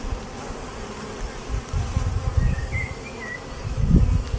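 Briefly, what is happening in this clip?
Steady buzzing hum of a large mass of honeybees clustered on the outside of a wooden hive.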